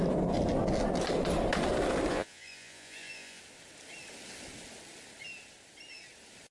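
Skateboard wheels rolling on a hard floor: a steady rumble with a few sharp clicks, cut off suddenly about two and a half seconds in. After that there is a faint, quiet background with a few short high chirps.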